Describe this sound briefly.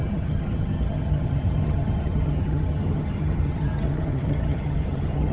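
1959 Chevrolet Bel Air's engine running at low road speed, with tyre and road rumble, heard from inside the cabin.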